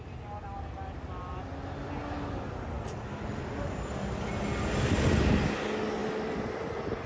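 A city route bus driving past close by, its engine and tyre noise building to a peak about five and a half seconds in and then fading as it pulls away.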